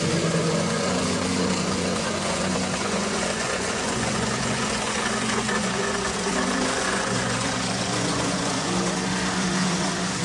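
Hychika 18V cordless reciprocating saw cutting steadily through a softwood batten, its blade rasping back and forth in the wood.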